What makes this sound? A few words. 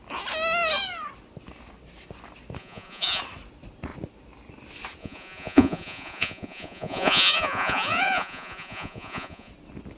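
kitten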